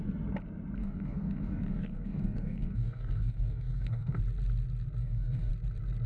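Heavy trucks running close alongside a bicycle, heard through a handlebar camera's microphone: a loud, steady low engine and road rumble that changes abruptly about two and a half seconds in and again near the end.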